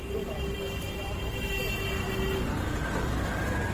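Street traffic noise: a steady low rumble of road vehicles, with a steady hum for the first two and a half seconds.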